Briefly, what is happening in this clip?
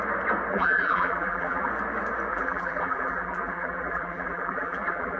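Drake R-4B receiver putting out steady band hiss through its speaker as the dial is tuned, with two whistling tones sliding in pitch as it passes signals.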